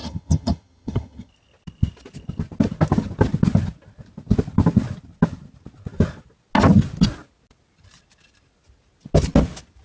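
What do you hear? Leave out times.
Handling sounds from dismantling an old wooden plow plane and its rusted iron fittings: scattered clicks and knocks of metal and wood with pauses between them.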